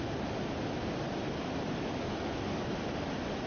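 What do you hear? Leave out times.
Loud, steady rush of white water from the rapids and small cascades in the boulder-strewn river just below Naena Falls, with the falls themselves upstream.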